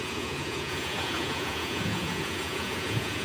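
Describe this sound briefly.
Steady din of sawmill machinery: conveyor rollers and saws running, with a rattling rumble.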